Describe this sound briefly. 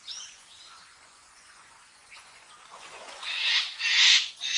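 Wild birds calling: a few short, spaced-out calls.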